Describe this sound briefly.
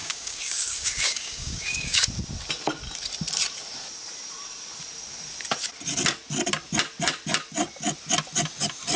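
Kitchen knife cutting a red onion.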